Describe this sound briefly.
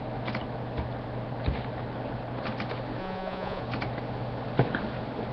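Room tone with a steady low hum and hiss, broken by scattered faint clicks.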